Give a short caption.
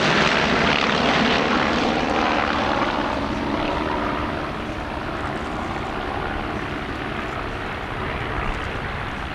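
A formation of small single-engine propeller planes flying past, their engines droning together.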